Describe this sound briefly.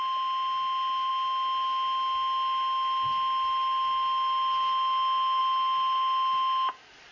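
NOAA Weather Radio Emergency Alert System activation for a severe thunderstorm warning.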